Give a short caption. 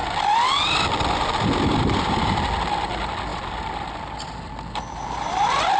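Electric RC buggy's Tekin 4600kV four-pole brushless motor whining, its pitch sweeping up and down again and again as the throttle is punched and let off, over drivetrain and tyre noise on asphalt.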